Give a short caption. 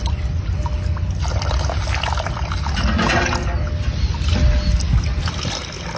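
Water trickling and splashing from a hand pump's spout into cupped hands and onto the wet ground, over a steady low rumble.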